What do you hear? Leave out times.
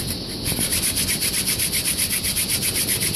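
Fire-by-friction hand drill: a New England aster spindle spun back and forth between the palms, its tip grinding into a smoking wooden hearth board as friction builds toward an ember.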